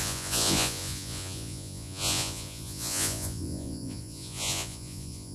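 Rustling and swishing of dry sugarcane leaves being brushed and pushed aside by hand, in a few separate sweeps spaced a second or so apart.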